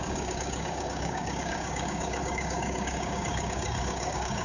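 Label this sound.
bulldozer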